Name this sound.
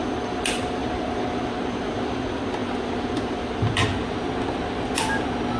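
toy car motor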